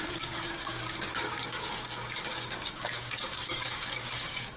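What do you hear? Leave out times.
Stainless wire balloon whisk beating an egg batter in a bowl.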